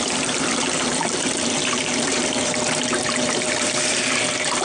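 Water from a quicksand gold concentrator's boiler chamber bubbling up gently and spilling over into the tub, a steady trickling and splashing. This gentle boil rather than a gush is the correct flow for catching gold. About four seconds in, screened dirt pours from a scoop into the water with a soft hiss.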